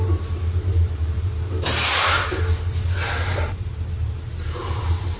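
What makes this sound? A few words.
breathing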